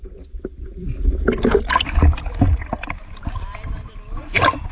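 Water splashing and sloshing up close over a low rumble, with faint voices in the background.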